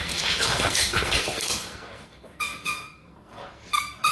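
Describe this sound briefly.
French bulldog puppy playing with a plush toy: scuffling and rustling as it tugs and mouths the toy.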